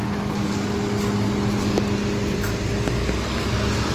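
Dnipro-T203 trolleybus giving off a steady electrical hum: one even low tone with its overtone over a low rumble.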